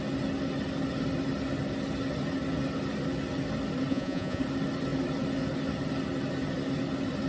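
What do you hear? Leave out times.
Floor-stand pet grooming dryer running steadily: an even motor hum over a rush of blown air, holding one pitch.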